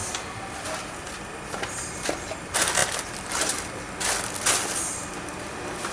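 Rustling and handling of paper and small objects on a metal bench: a few short bursts in the middle.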